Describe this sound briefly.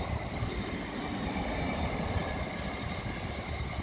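A Freightliner freight train, Class 66 and Class 59 diesel locomotives with a long rake of stone wagons, passing at speed.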